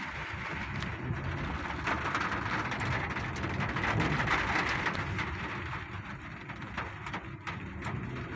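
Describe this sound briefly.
Heavy rain falling on a moving car, heard from inside the cabin as a dense hiss with many sharp drop ticks over the low rumble of the car on the road.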